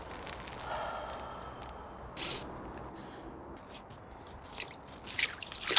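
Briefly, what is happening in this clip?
A woman lowering herself into ice-cold lake water: a few splashes and drips as she climbs in.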